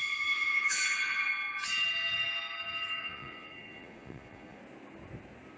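Three singing bowls struck one after another, about a second apart, each ringing with several overtones at once. The ringing overlaps and fades away about three and a half seconds in.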